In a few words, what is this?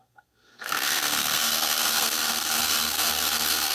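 power tool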